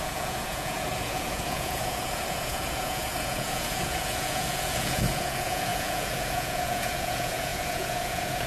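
Liquid nitrogen being poured into a copper LN2 overclocking pot, boiling off with a steady hiss as the pot cools toward full pot. One soft thump about four and a half seconds in.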